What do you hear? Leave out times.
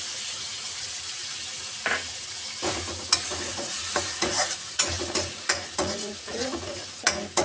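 Thick onion-tomato masala frying and sizzling in a metal kadai.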